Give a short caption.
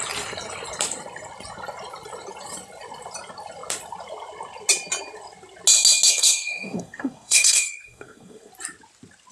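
A metal spatula striking a wok over a wood fire.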